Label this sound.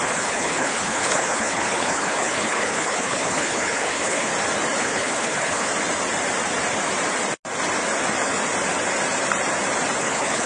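flowing water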